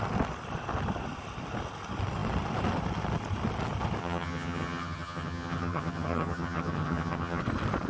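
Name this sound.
wind noise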